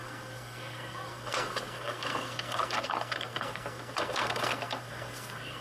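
Irregular hard-plastic clicks and knocks from the Ideal Astro Base toy being handled, with the sharpest knocks about one and a half seconds in and again about four seconds in.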